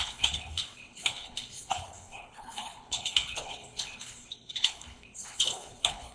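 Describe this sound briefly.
Typing on a computer keyboard.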